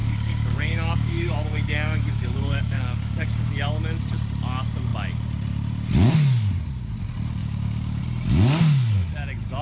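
2008 Kawasaki Concours 14's inline-four engine idling through a Two Brothers aftermarket exhaust, blipped twice: about six seconds in and again near the end. Each rev climbs sharply and falls back to idle.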